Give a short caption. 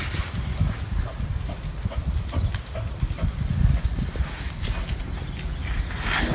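Scattered footsteps and light knocks on a tiled patio over a low rumble.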